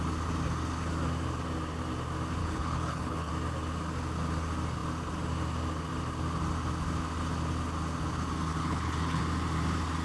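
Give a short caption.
Twin piston engines of an Aero Commander L-26B in cruise flight, heard from inside the cockpit as a steady low drone with airflow hiss over it.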